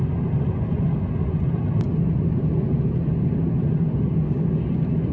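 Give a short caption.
Steady low rumble of an Airbus A350-900 under way, heard from inside the passenger cabin, with its Rolls-Royce Trent XWB engines running.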